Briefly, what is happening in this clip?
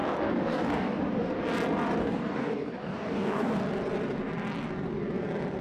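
F-16 fighter jet's engine noise as it flies past overhead. The sound is loud and swells and fades in sweeping whooshes as the jet manoeuvres.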